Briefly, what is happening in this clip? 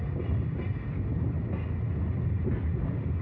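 Open-sided wooden passenger coach of a steam-hauled train rolling along the track: a steady low rumble with scattered clicks of the wheels over rail joints.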